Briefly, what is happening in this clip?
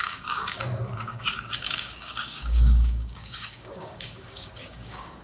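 A paper dollar bill rustling and crinkling in bursts as it is folded and creased by hand.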